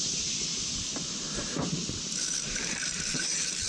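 Spinning reel being cranked to bring in a hooked fish, a mechanical whirring that starts a little over two seconds in, over a steady high drone of swamp insects. A single sharp knock comes just before the reeling.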